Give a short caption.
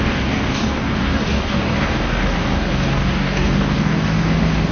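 City buses (a LiAZ-5292, a Volgabus-4298 running on LNG and a MAZ-203) running as they creep past one after another in slow traffic.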